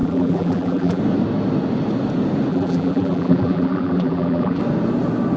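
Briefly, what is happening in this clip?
Road noise inside a moving car on wet pavement.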